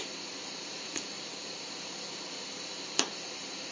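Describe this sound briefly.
Steady hiss from a TIG welder set to spot/stitch mode.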